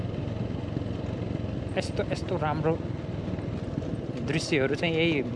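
Motorcycle engine running steadily at an even, low pitch while the bike is ridden, with a man's voice speaking briefly twice over it.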